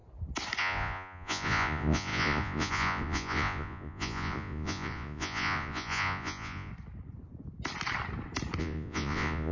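Scoped rifle fired in quick succession, about two shots a second, each report trailing off in a short echo: a string of about a dozen shots, a pause of about a second, then four more.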